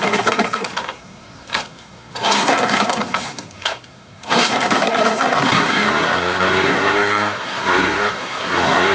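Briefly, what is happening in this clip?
Evinrude 15 hp two-cylinder two-stroke outboard just after a pull start, running.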